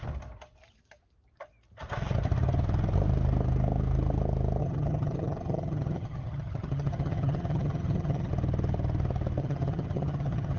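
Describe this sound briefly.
Old two-stroke outboard motor cranked over in several short bursts that catch and die.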